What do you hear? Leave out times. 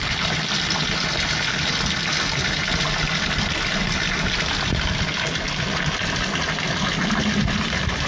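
Steady rush of running or falling water.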